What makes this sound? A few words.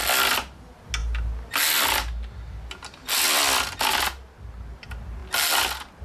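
cordless ratchet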